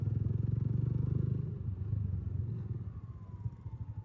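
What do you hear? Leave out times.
Motorcycle engine running under the rider.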